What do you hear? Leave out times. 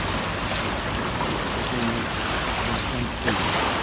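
Small waves washing up a sandy beach, the wash swelling and easing in slow surges.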